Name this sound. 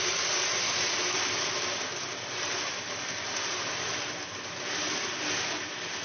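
hiss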